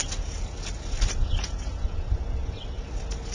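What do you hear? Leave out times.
Low rumble of wind on the microphone, with scattered light clicks and knocks as a wooden board carrying a foam volcano is handled and set down over a soda bottle.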